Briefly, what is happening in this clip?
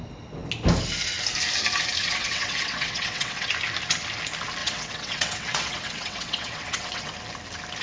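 Egg frying in hot oil in an aluminium kadai.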